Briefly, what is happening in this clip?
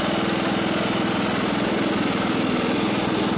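MTD riding lawn tractor's engine running steadily at constant speed while the tractor tows a trailer loaded with firewood.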